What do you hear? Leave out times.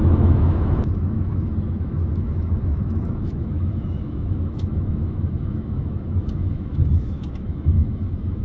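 Steady low rumble of road and engine noise from a car cruising at motorway speed, heard inside the cabin.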